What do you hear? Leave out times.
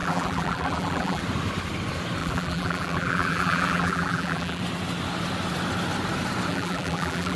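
Yanmar 82 rice combine harvester at work cutting rice, heard from its seat: a loud, steady engine and machinery drone with a constant low hum.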